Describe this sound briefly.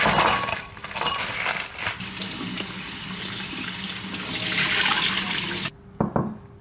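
Kitchen tap running into a ceramic bowl of frozen shrimp in a stainless steel sink, splashing as hands turn the shrimp to thaw them.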